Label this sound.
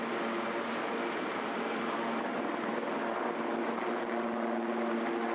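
engine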